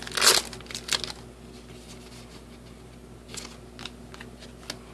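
Foil trading-card booster wrappers and cards crinkling and rustling as hands handle them, with a few sharp crinkles in the first second or so, then softer rustles.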